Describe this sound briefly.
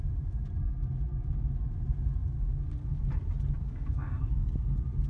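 Steady low rumble of a car's engine and tyres, heard from inside the cabin as it rolls slowly along.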